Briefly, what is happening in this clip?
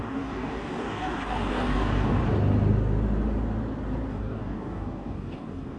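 A vehicle passing close by.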